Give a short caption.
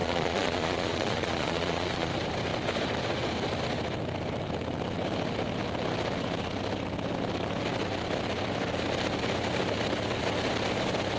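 Motorcycle engine running steadily at cruising speed, heard from a handlebar-mounted onboard camera with wind and road noise rushing over it.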